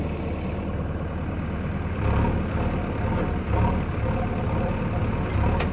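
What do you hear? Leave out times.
Heavy diesel engine running steadily, with short sharp knocks now and then.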